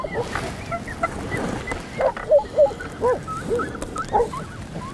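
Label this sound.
canine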